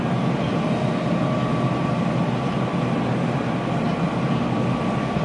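ChS7 electric locomotive approaching slowly under its own power, a steady even hum with a thin, high steady tone running through it.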